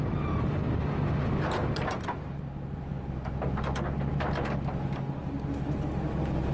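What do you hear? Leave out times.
Rotary snowplow train's engine running steadily.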